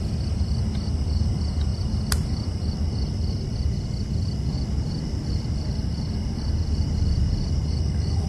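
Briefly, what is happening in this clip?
An insect chirping steadily in a high, evenly pulsed trill.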